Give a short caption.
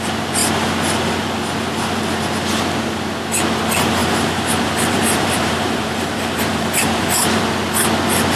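Pencil sketching on a plain drawing pad: faint scratching strokes come in short clusters with pauses between them.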